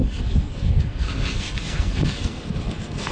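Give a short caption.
Wind buffeting the microphone, with scattered knocks from handling fishing tackle at a truck tailgate.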